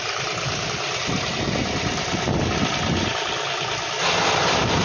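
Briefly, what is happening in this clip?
Tractor engine running steadily while it powers a tractor-mounted sugarcane harvester through standing cane.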